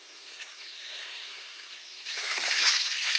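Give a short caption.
Small waves washing onto a pebble beach in a steady hiss.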